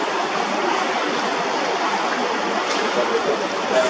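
Steady rush of choppy sea water, an even hiss of moving water and wind with no distinct events.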